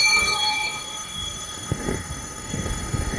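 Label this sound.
altar bell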